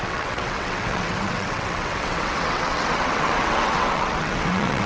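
Steady city street traffic noise from cars and motor scooters on a busy road, with a low engine hum that comes and goes.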